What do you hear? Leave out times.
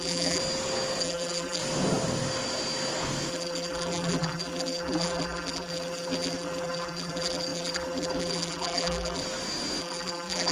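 A Power Full 1400 drum-type canister vacuum cleaner running steadily with a constant whine while its floor nozzle is worked back and forth over carpets. Irregular soft thumps and scrapes come through.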